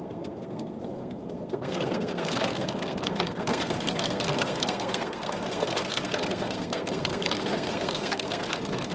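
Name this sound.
rain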